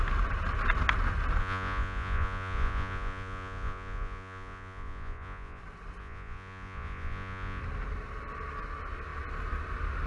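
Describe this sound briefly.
Riding noise on a Honda Silverwing 600 maxi-scooter: wind rumbling on the bike-mounted microphone over the hum of its parallel-twin engine.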